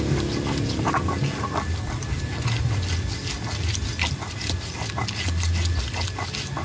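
Pestle grinding and mashing a thick chilli-peanut paste in a wide, flat mortar: rough scraping strokes and clicks, two or three a second, over a low background hum.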